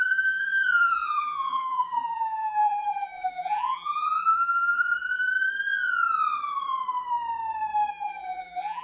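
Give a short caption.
Ambulance siren wailing.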